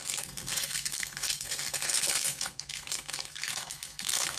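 Foil wrapper of a Pokémon TCG booster pack crinkling and tearing as it is opened, a run of quick crackles and rustles that is loudest about two seconds in and again near the end.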